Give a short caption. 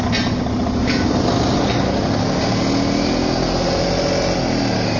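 Detroit Diesel DD15 inline-six diesel engine running at idle.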